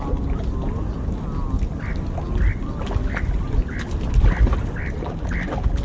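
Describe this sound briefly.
A bird calls over and over in short, evenly spaced notes above a low rumbling outdoor background. A hooked carp thrashes and splashes at the water's surface, with sudden splashes and knocks scattered through.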